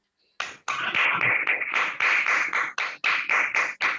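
Hands clapping in a round of applause, heard through a video call, about four or five claps a second, starting about half a second in.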